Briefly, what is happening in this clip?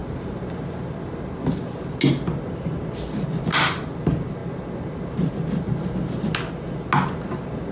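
Handling noises of cutting a lemon on a glass cutting board: a few sharp knife and glass knocks and clinks, with softer scraping in between.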